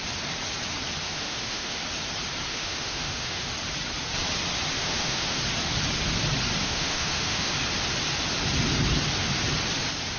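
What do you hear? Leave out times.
Steady rain with low rumbles of thunder now and then.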